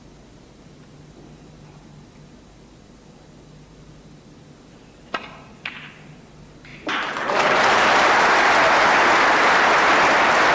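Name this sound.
applause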